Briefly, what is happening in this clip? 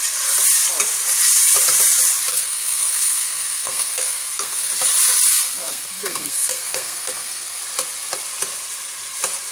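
Chopped onion, garlic and green pepper sizzling in oil in a stainless steel pot, with a metal spoon stirring and scraping against the pan in frequent small clicks.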